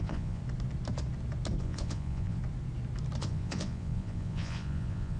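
Computer mouse button clicking about eight times at irregular intervals, ticking checkboxes one by one; the loudest click comes about two-thirds of the way through. A low steady hum runs underneath.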